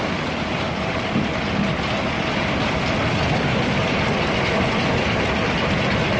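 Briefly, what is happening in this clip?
River cobblestones pouring out through the chute in a barge's hold.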